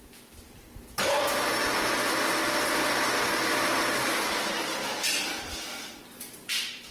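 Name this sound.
lathe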